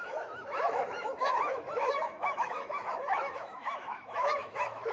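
Many dogs yelping and whining excitedly at once, a dense overlapping chorus of short rising-and-falling calls. It is their excited greeting of a caretaker who has just returned.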